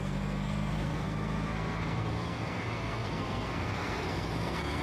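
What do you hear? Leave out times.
Classic cars driving off one after another at low speed. Their engines run and rev up and down as each car pulls away past the listener.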